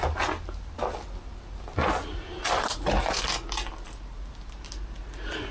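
Footsteps crunching over loose plaster rubble and debris, a string of short crackles with a louder cluster of crunches about one and a half to three seconds in.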